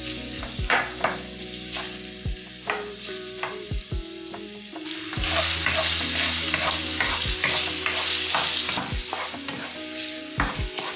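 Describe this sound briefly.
Chicken breast pieces sizzling in olive oil in a nonstick frying pan while a wooden spatula stirs them, with frequent clicks and knocks of the spatula against the pan.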